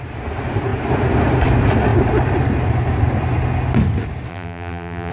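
Fireworks going off in the distance: a lighter bang about one and a half seconds in and a sharper, louder bang about four seconds in. A steady low hum runs underneath.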